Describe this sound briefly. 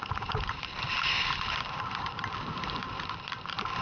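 Skis sliding and scraping on packed snow with wind rushing over a helmet-mounted camera's microphone, punctuated by scattered clicks and knocks.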